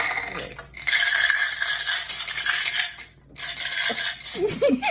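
Dice rattling in a plastic dice cup, shaken for about three seconds, then shaken again briefly after a short pause. A voice comes in near the end.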